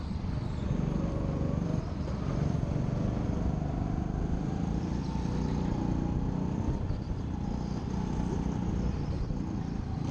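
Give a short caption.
Go-kart motor whining as it is driven at racing speed, its pitch slowly rising and falling as the kart speeds up and slows through the corners, over a heavy low rumble of wind and vibration on the helmet-mounted camera.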